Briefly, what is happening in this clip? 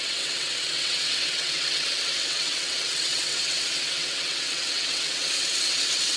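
Tractor engine running steadily in the distance while working a field, a low drone under a steady hiss.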